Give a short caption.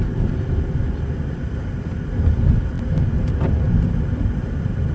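A car driving slowly along a street, heard from inside the cabin: a steady low engine and tyre rumble.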